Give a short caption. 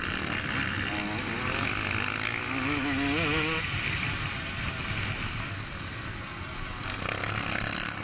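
Motocross bike engine, heard from on board, revving up and dropping back over and over as the rider works the throttle and gears at race pace, with wind rush on the microphone.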